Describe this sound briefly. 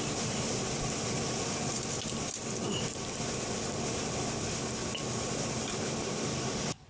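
Chicken fat frying in a hot iron wok.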